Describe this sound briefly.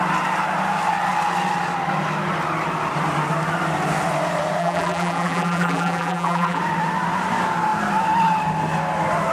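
A pack of banger stock cars racing on an oval track, several engines revving hard together with tyres skidding and squealing, the sound rising and falling without a break.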